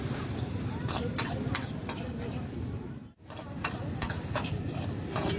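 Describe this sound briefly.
Shredded cabbage, onion and capsicum sizzling in a wok over a high flame while a long metal ladle scrapes and clanks against the pan in quick, irregular strokes.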